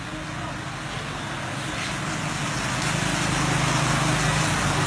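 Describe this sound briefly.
A motor vehicle passing on the road.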